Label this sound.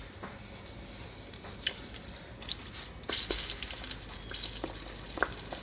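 frying oil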